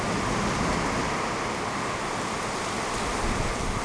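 Torrential thunderstorm rain, a steady loud rush of downpour.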